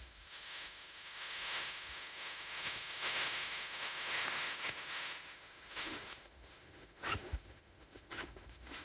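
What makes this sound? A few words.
rustling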